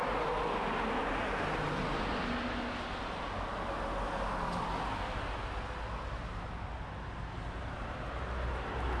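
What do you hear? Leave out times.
Wind and road noise on the camera while riding, with a steady low rumble.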